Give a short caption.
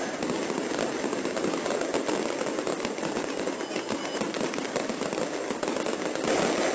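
Fireworks display.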